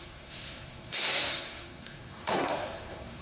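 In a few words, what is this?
motorcycle fuel tank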